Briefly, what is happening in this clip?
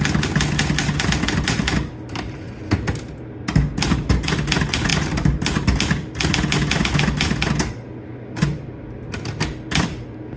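Erika Daro manual portable typewriter being typed on: type bars striking in quick runs of keystrokes.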